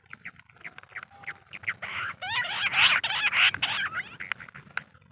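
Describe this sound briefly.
Bush quail calls.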